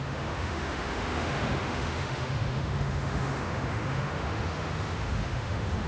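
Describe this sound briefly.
Small, calm waves breaking and washing up a sandy beach.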